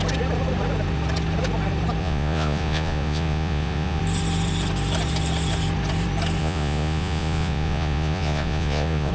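Job-site noise played back at about five times normal speed: a steady low hum under a scatter of quick clicks and knocks from crew work on steel floor joists.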